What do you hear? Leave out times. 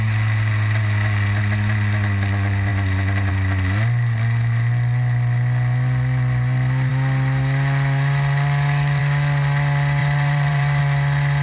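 O.S. 55 AX two-stroke glow engine on a model aerobatic biplane running at high throttle, heard from onboard.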